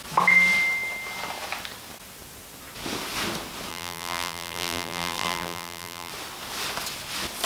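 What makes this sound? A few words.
clothing rustle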